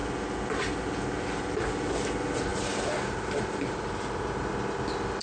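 Thick cake batter poured from a plastic bowl into a metal bundt pan: faint soft clicks and taps, two clearer ones about a second apart, over a faint steady hum.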